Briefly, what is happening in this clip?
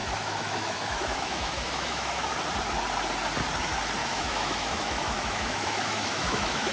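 Mountain stream rushing over granite slabs and small cascades, a steady wash of water noise.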